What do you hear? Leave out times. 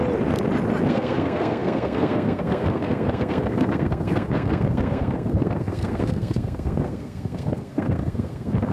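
Strong thunderstorm wind buffeting the microphone: a loud, rushing noise that surges and dips in uneven gusts.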